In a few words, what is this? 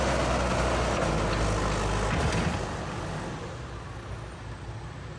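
backhoe loader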